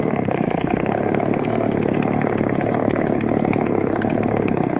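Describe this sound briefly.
Motoyama Black two-stroke chainsaw running steadily, unloaded, through an exhaust rebuilt with a homemade silencer made from a milk can.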